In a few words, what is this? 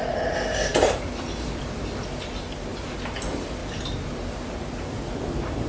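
sipping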